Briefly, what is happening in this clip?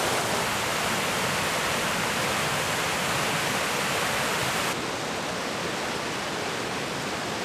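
Swollen, flooding creek rushing through rapids: a loud, steady rush of water that jumps in level now and then.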